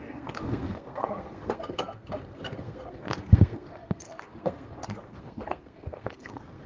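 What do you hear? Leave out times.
Close-up chewing and mouth clicks of a person eating rice by hand, with fingers gathering rice on a stainless steel plate.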